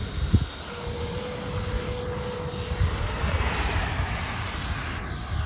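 Electric ducted fan of a Freewing L-39 RC jet (Wemotec fan, HET motor, 8S battery) spooling up for the takeoff roll. A high whine steps up in pitch about a second in, then climbs sharply to full power a little after three seconds and holds there with a rushing sound.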